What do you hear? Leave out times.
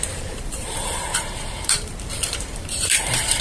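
Hands rummaging among small cosmetic packages and sample vials in a cardboard box: light rustling with a few sharp clicks.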